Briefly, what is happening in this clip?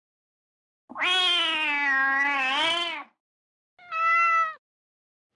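A cat meowing.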